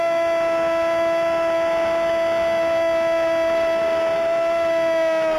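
A horn, most likely a fan's air horn, blown and held on one steady note for about six seconds. Its pitch sags as it cuts off near the end.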